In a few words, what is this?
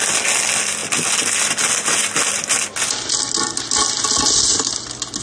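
plastic bag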